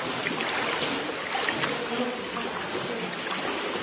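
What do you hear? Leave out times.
Water flowing in a cave river: a steady rushing and gurgling.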